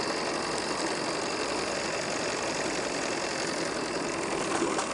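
Live steam model locomotive 'Russell' running free on the bench under its own steam on its first steaming: a steady hiss of steam with the fast, even patter of its cylinders and valve gear.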